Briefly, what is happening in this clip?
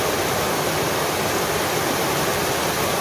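Stream water rushing over a rock ledge into white water, close up: a steady, unbroken rush.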